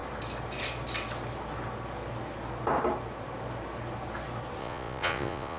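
Cooking utensils clinking and knocking against a pot or pan: a few light clicks about half a second in, a louder knock about two and a half seconds in, and another sharp one near the end. A steady low hum runs underneath.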